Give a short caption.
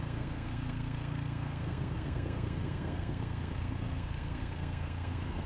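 Quad ATV engine running close by, towing a roping dummy sled.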